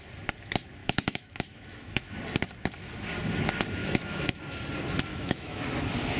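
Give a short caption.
Small-arms and machine-gun fire in scattered single shots and rapid bursts.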